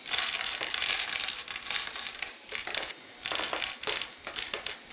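A battery-powered LEGO rubber-band Vulcan minigun firing, its motor and worm-gear gearbox spinning the barrels as they release rubber bands in a rapid, irregular plastic clatter, with wooden pegs being knocked over.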